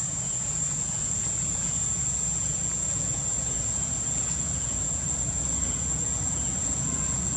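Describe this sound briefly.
A steady high-pitched insect drone.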